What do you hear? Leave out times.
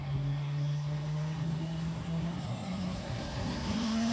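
Turbocharged diesel super farm pulling tractor revving hard.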